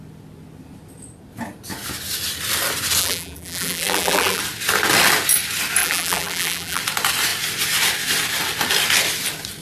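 Paper towel rustling and crinkling as a sheet is pulled off the roll and handled, with many small crackles, starting about two seconds in after a near-silent start.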